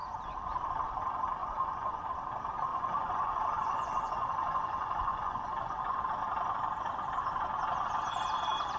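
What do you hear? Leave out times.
Diesel engine sound from a OO gauge Class 37 model locomotive's DCC sound decoder, played through its small on-board speaker.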